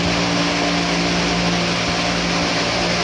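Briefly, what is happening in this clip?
Steady hum and hiss of a household fan or appliance running, with an unchanging low tone underneath.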